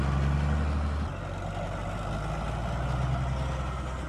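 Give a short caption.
Deutz-Fahr farm tractor diesel engines running steadily.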